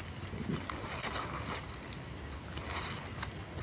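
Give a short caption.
Steady high-pitched drone of insects, with soft scattered rustles and crackles of dry leaf litter and soil as fingers dig a wild mushroom out of the ground.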